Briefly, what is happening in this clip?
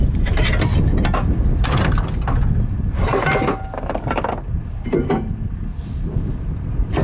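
Loose scrap metal being pulled off a pickup's load and tossed.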